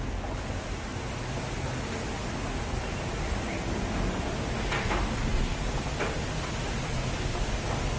Rain3 in Tallinn
Recording by my Neumann TLM102 inside room, near opened window
Weather, Rain, Wind